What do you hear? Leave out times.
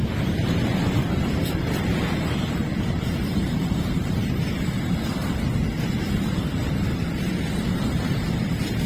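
Freight train of covered hopper wagons passing close by: a steady, loud rumble of steel wheels on the rails, with a few faint clicks.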